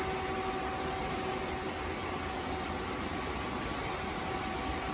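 Steady mechanical hum with a faint constant tone, the even background drone of a workshop hall.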